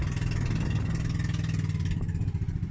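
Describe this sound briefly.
Engine of a motorised outrigger bangka running steadily and loud while under way.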